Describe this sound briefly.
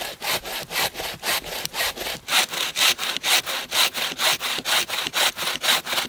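Wooden-framed bow saw cutting through a dead log in quick, even push-pull strokes, each stroke a dry rasp of the blade in the wood.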